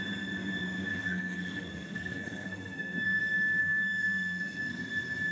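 Loaded freight cars (covered hoppers and tank cars) rolling past on steel wheels with a dense rumble, over a steady high-pitched squeal from the wheels that swells about two and a half seconds in.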